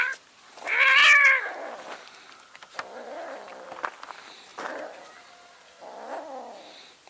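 A cat yowling during a play-fight with a puppy: one loud, drawn-out cry about half a second in, then a few fainter cries.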